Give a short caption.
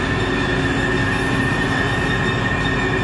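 Overhead bridge crane travelling with a steel coil of about 20 tons on its hook: a steady high-pitched whine from its drive over a lower hum and rumble.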